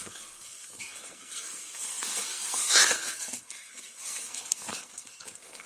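Rustling and shuffling of sheets and bedding as a man clambers onto an upper sleeper berth and settles down, with a louder rustle about two and a half seconds in.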